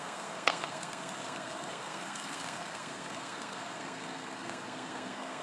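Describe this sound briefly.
Corn kernels frying in butter in a skillet, sizzling steadily.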